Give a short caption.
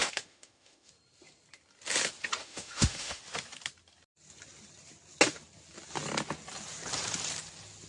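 Pole-mounted harvesting chisel striking and prying at the stalks of oil palm fruit bunches and frond bases.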